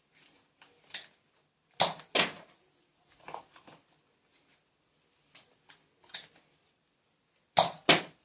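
Sharp plastic clacks from a toy foam-dart blaster, in two pairs about a third of a second apart, one about one and a half seconds in and one near the end, with fainter knocks between.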